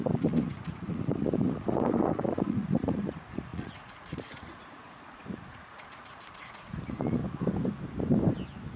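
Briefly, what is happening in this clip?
Small birds chirping in short, repeated bursts, over intermittent low, muffled rumbles.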